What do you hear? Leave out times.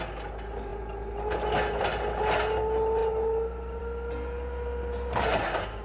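Diesel forklift running while being driven, a steady engine note under a whine that slowly rises in pitch.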